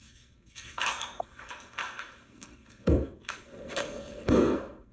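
A dog pawing and biting an inflated rubber balloon: short rubbery squeaks and scuffs, broken by two loud sharp smacks about three and four and a half seconds in, the second the loudest.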